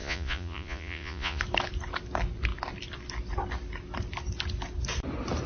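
Young animal suckling at its mother, with rapid wet smacking and clicking sounds. The smacking stops about five seconds in.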